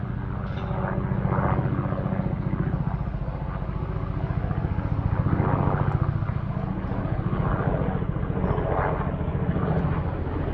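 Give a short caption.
Bell 206 JetRanger single-turbine helicopter passing overhead: a steady rotor chop with turbine noise that swells and fades gently as it flies over.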